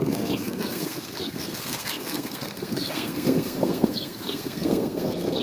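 Gusty wind buffeting a phone's microphone: an uneven low rumble that swells and fades with the gusts.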